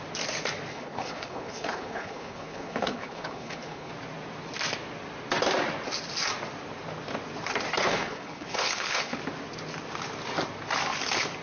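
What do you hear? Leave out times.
Plastic stretch wrap crinkling and tearing in irregular bursts as it is pulled off a steel trailer hitch.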